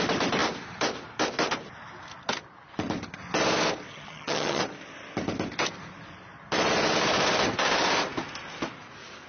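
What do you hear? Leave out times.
Automatic machine-gun fire in repeated bursts, mostly short with a few longer ones.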